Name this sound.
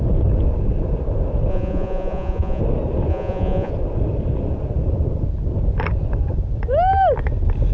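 wind noise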